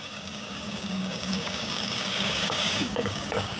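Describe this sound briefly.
Onions and paste sizzling in oil in a clay pot while a metal spoon stirs and scrapes through them.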